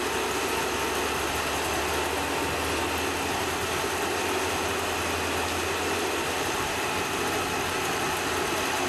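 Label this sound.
car engine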